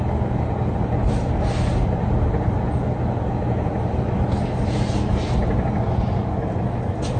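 Steady low mechanical hum of shop machinery, with a few faint scrapes of a straight razor along a beard line.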